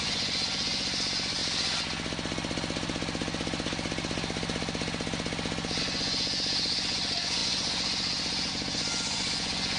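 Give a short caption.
Large sawmill circular saw ripping a big salam log lengthwise, its drive running steadily with a low hum.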